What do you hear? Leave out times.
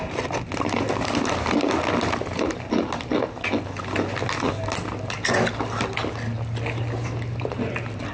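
Foil snack bags of Takis rolled tortilla chips crinkling as hands reach in, mixed with crunching and chewing of the chips.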